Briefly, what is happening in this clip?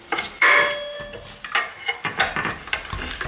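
Steel legs of a folding mitre saw stand being handled and unfolded: a run of small clicks and rattles, with a few louder metallic clanks that ring briefly as the legs snap into place.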